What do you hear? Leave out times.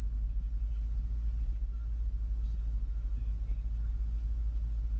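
Car driving at a steady speed: a loud, constant low rumble of road and wind noise.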